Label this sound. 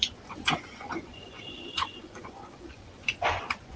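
hand mixing food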